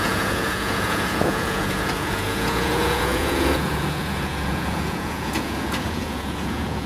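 Diesel railcars passing slowly, the engine running with a steady tone that rises slightly. About three and a half seconds in, the engine tone stops and a broader, quieter rumble of rail traffic remains, with two sharp clicks near the end.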